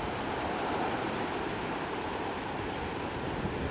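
Rough sea surf and wind making a steady, unbroken rushing noise.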